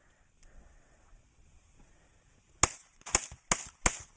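Gunshots from a carbine-style gun, fired one after another about three a second, starting nearly three seconds in.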